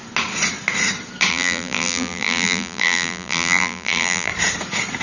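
An old scissor blade scraping along the sharp edge of a new carrom striker in short, repeated rasping strokes, about two a second, shaving the rim smooth.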